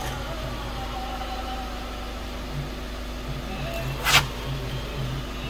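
Removed aluminium oil filter housing being handled: a light click near the start and a sharp metallic clack about three-quarters of the way through, over a steady low hum.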